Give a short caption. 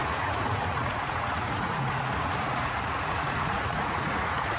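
Model freight train rolling past on its track: a steady rattling hum of wheels and motor with light clicks.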